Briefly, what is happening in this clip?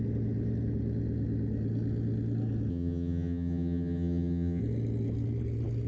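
Twin-turbo Coyote 5.0 V8 in a 2014 Mustang idling steadily.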